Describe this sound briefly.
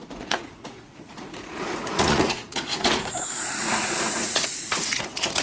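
Clear plastic packaging tray of a card collection box being handled: an irregular run of clicks and crackling plastic.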